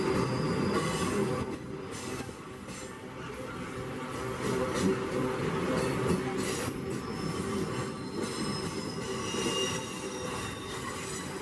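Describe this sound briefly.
Loaded iron-ore gondola wagons rolling past close by: steady rumble of steel wheels on the rails, with irregular clatter and thin high-pitched wheel squeals that come and go.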